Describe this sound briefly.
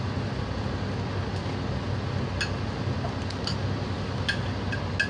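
Metal ladle clinking and scraping against a steel wok as fried, fish-stuffed bitter gourd pieces are set into simmering sauce.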